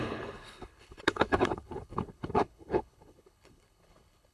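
Handling noise of a handheld camera being moved: a loud rustle at the start, then a run of quick scratchy knocks over about two seconds, then quiet.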